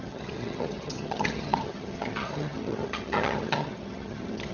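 A silicone spatula stirring thick soup in a stainless steel pot as a thickener is worked in, with a few light, scattered taps and scrapes against the pot.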